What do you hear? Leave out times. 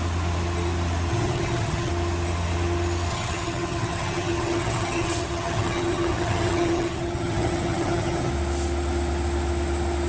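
An EMD DE30AC diesel-electric locomotive rumbles past, leading a Long Island Rail Road train into the station.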